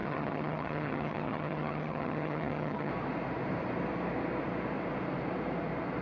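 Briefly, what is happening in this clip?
Steady mechanical rumble of ship machinery with a faint steady hum, as a large cruise ship manoeuvres away from its berth, its stern churning the water.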